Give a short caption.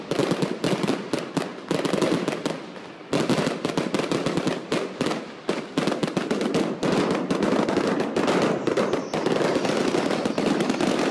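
Daylight fireworks going off in a rapid, nearly continuous barrage of bangs and crackling, easing off briefly a couple of times.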